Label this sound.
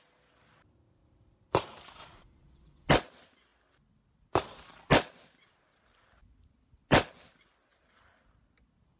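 revolver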